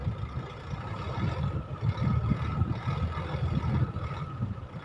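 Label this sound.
truck engine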